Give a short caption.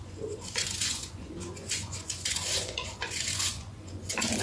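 Knife slicing an onion thin: a run of short cuts.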